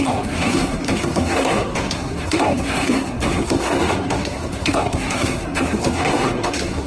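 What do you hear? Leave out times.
Automatic power-plug assembly line running: a steady low hum under rapid mechanical clicking and clattering from its conveyor fixtures and stations.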